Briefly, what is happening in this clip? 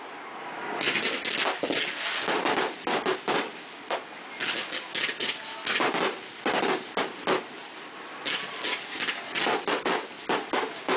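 Fireworks display: aerial shells bursting in a dense barrage of sharp bangs. The bangs come in quick clusters of several reports, with short lulls between.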